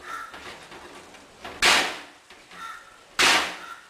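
A ball of raw ox-eye herring paste slapped down hard onto a ceramic plate twice, about a second and a half apart, each slap followed by a softer sound about a second later. The slapping kneads the scraped fish flesh until it turns soft like clay.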